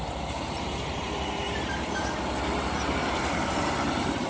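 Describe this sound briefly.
Caterpillar 140H motor grader's diesel engine running as the grader works its blade through loose lateritic soil.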